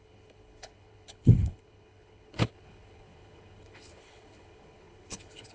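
A few separate clicks and knocks of handling, the loudest a dull thump about one and a half seconds in, over a faint steady hum.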